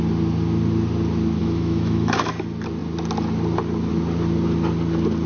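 Steady mechanical hum made of several fixed low tones, with a short loud burst of noise about two and a half seconds in and a few clicks after it.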